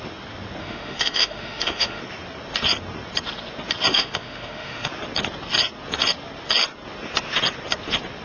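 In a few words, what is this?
clicks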